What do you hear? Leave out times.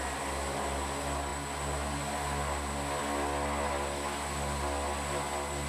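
Twin Otter's two Pratt & Whitney PT6A turboprop engines heard from inside the cabin, running with a steady turbine whine over a propeller drone.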